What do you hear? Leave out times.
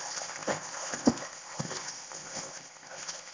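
Shallow creek water sloshing and splashing around someone's feet as they wade over the rocks, in an uneven rhythm, over the creek's running water.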